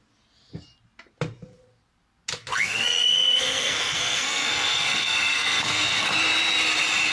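Electric hand mixer switched on about two and a half seconds in, its motor whine rising quickly to a steady pitch as the beaters cream softened butter in a stainless steel bowl; it cuts off near the end. Before it starts there are a couple of faint clicks.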